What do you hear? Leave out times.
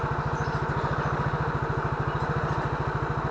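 Small motor scooter engine running steadily while being ridden, with rushing air and road noise.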